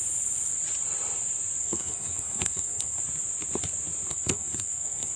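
Steady high-pitched drone of an insect chorus, with a few faint light clicks and taps scattered through it.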